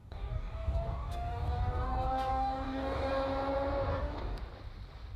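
Electric jet drive of a 12S RC jet boat whining as it spools up, the pitch rising slowly, then cutting out suddenly about four seconds in as the boat loses power. Wind rumbles on the microphone throughout.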